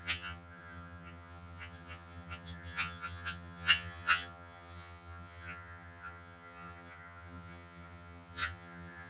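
Light metallic clicks and taps, irregular, as new metal-backed brake pads are slid and seated into a motorcycle's front brake caliper, the loudest two a little before and at about four and a half seconds in.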